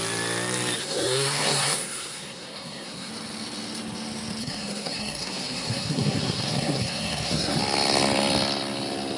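A freshly serviced brush cutter's small two-stroke engine revving up and down while cutting grass, then running steadier at lower revs; about five and a half seconds in it grows louder and rougher.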